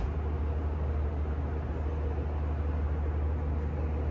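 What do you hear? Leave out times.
Airliner cabin noise.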